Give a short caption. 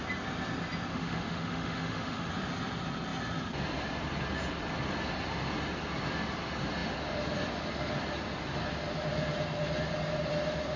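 Workshop machinery running steadily, a continuous mechanical noise with steady hums whose pitch changes a few times.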